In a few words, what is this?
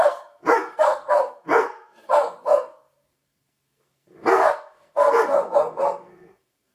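dog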